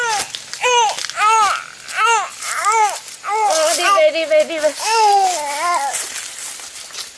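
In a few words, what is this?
baby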